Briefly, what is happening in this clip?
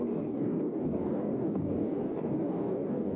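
Wind buffeting the camera microphone: a steady, dense rumble with no distinct events.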